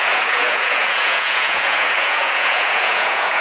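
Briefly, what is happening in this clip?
Steady, dense noise of a busy table tennis tournament hall: ping-pong balls clicking at many tables blend with the crowd into one even hiss.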